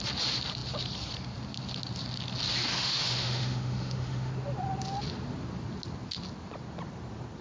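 Hens scratching and pecking among dry leaves and straw: irregular rustling and sharp beak clicks, with one short soft call about four and a half seconds in.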